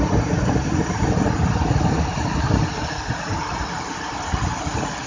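Roar of a wide waterfall in flood pouring over a rock ledge into a churning pool: a steady rushing noise over a deep, uneven rumble that eases slightly about halfway.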